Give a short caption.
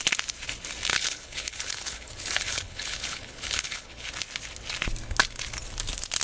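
Blocks of glittery, pink-dyed gym chalk being crushed and crumbled by hand.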